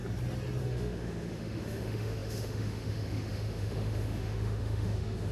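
A steady low mechanical hum under faint street ambience.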